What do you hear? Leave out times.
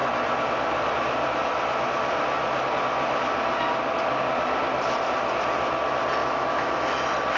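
Diesel locomotive running close up as the train moves, a steady engine drone with a constant whine over it and the wheels rolling on the rails.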